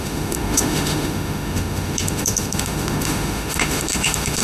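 Screwdriver tip levering under the spot-welded metal connector plate on a cell of a Makita lithium-ion battery pack, working the welds loose: scattered small, sharp metallic clicks that come faster in the last second, the loudest at the very end.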